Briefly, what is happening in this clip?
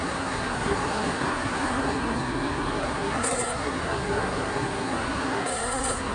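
A model airplane's motor and propeller running steadily in flight, heard from the onboard camera, with wind rushing over it. The motor's hum shifts a little in pitch a few times, and a thin high whine wavers above it.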